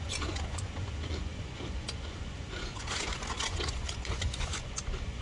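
Chewing crunchy snack chips close to the microphone: a scatter of short crunches over a steady low rumble.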